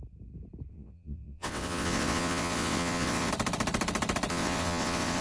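An AR-style rifle with a Rare Breed FRT forced-reset trigger fires a fast, near-full-auto string of shots into brick for about four seconds. The string starts a little under one and a half seconds in, after a few quiet handling knocks, and cuts off sharply.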